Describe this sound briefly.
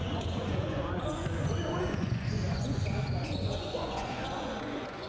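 A basketball dribbling and bouncing on a hardwood gym floor among players' indistinct shouts and calls, in an echoing gymnasium.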